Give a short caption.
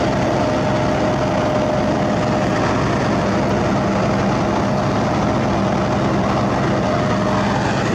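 Sakai ER501F cold milling machine's diesel engine running steadily, heard close up from on top of the machine.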